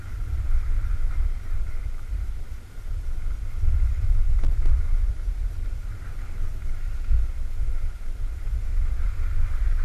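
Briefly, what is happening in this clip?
Wind noise on the microphone of a skier's camera moving downhill: a low rumble that swells and fades unevenly.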